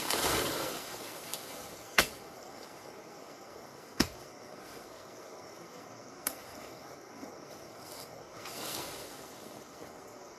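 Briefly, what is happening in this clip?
Machete chopping into a banana stem.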